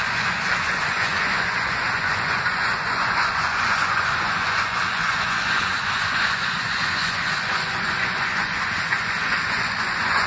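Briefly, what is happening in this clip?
Freight cars of a passing Ferromex train rolling by: a steady rumble and rushing noise of steel wheels on the rails.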